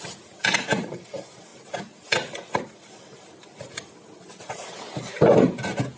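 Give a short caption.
Plywood jig parts and a threaded steel bolt being handled and fitted together on a wooden workbench.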